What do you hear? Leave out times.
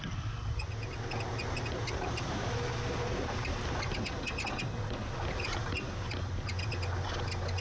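Motor vehicle engine droning steadily with road and wind noise as it drives.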